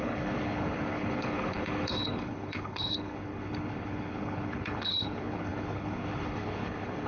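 Tower fan's cross-flow blower running with a steady hum and airflow hiss. Its control buttons click and it gives three short high beeps, and the hiss drops after the first beeps as the fan setting changes.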